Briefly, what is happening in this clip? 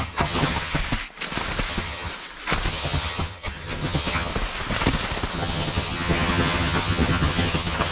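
Skis sliding and crunching over crusted snow in a steady stride, a crackling swish that swells with each kick and glide.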